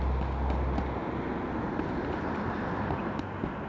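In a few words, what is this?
vehicle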